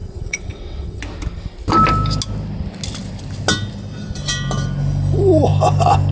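Metal clinks and knocks from a spanner working the last bolt off a telehandler's drive shaft, with a sharp clank a little over one and a half seconds in and another about three and a half seconds in. A steady low hum runs underneath from the first clank on.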